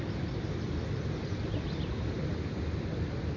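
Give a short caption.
Steady low rumble of wind buffeting the microphone outdoors.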